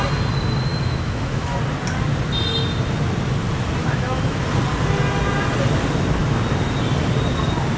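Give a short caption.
Steady city street traffic noise, mostly low, with voices mixed in.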